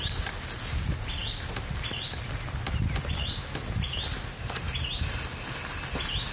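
A bird repeating a short, high, upward-sliding call about once a second, over soft knocks of a small knife cutting broccoli on a wooden board.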